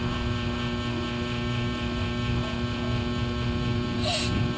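Steady electrical hum with a low rumble underneath, and one short breathy sound about four seconds in.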